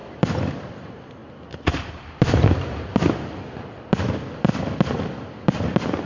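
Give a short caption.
Aerial firework shells bursting in a rapid volley.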